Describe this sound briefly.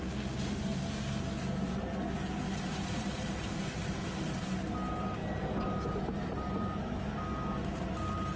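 Excavator engine and hydraulic mower head running steadily while the mower cuts tall grass and reeds.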